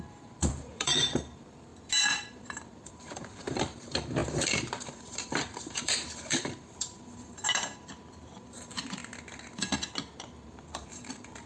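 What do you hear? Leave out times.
Metal electric-motor parts clanking and clinking against a steel workbench plate while the motor is taken apart by hand and with pliers.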